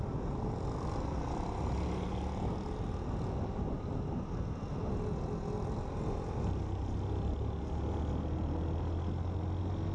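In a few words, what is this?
motorcycle engine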